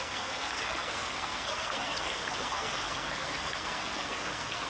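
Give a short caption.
A small stream flowing steadily.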